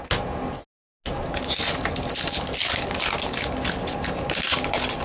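Wrapper of an Upper Deck hockey card pack being torn open and crinkled by hand, crackling in irregular bursts from about half a second in.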